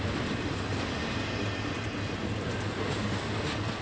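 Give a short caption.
Freight train rolling past.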